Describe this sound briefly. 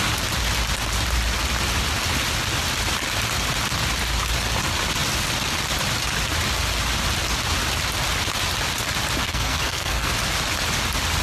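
Steady rain falling on trees and fallen leaves: an even hiss dotted with scattered drip ticks.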